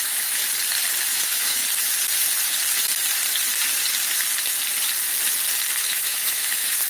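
Ground chuck and Italian sausage meatballs frying in hot oil in a stainless skillet: a steady sizzling hiss with small crackles and pops.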